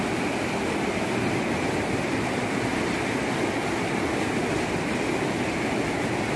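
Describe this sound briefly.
Debris flow of mud, water and rock rushing down a hillside: a steady, heavy rushing noise.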